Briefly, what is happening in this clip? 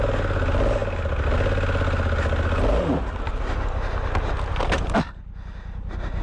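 Off-road motorcycle engine revving hard under load on a steep climb.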